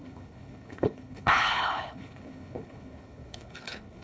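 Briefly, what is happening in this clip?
Small mouth clicks after a swallow of rice wine.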